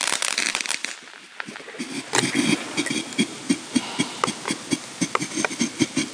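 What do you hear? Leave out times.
Firework fountain spraying sparks with a loud, dense crackling hiss.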